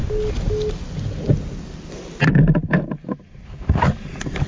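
Wind rumbling on the microphone, with scattered clicks and a loud cluster of knocks and clicks about two and a half seconds in.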